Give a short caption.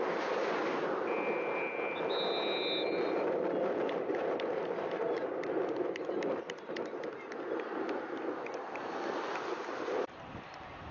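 Outdoor lacrosse field ambience: wind on the microphone and spectators' voices.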